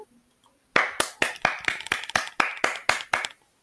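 Hands clapping quickly and evenly, about eleven claps over two and a half seconds, recorded as a two-second training sample.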